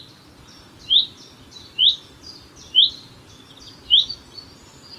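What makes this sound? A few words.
bird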